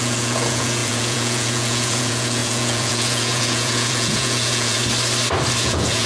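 Onions and diced orange bell pepper frying in oil in a pot, a steady sizzle, with a couple of knocks near the end.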